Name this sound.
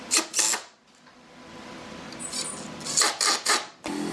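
power drill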